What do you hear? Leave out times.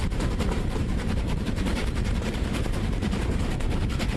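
Exhaust beat of an LMS Jubilee class three-cylinder 4-6-0 steam locomotive hauling the train, heard from a carriage behind it: a rapid, unbroken chatter of exhaust beats over a steady rumble.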